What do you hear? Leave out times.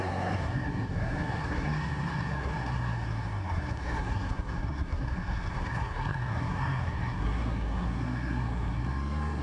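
BMW R1200 GS boxer-twin engine pulling the bike along. The revs rise and fall several times as it is throttled through the bends, over a steady rush of wind noise.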